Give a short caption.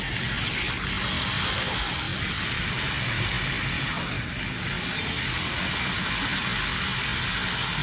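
Water running from a tap into a sink.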